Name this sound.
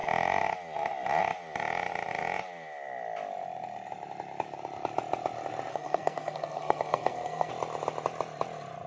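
chainsaw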